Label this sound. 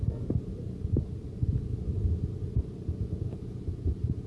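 car interior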